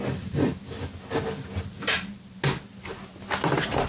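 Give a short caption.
Plastic snap clips of an ASUS Transformer Book T100 keyboard dock's base cover popping loose as a plastic card is worked along the seam, with scraping and handling of the plastic case.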